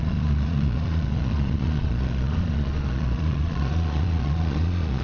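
Quad bike (ATV) engine running steadily under way, a continuous low drone heard from on the machine.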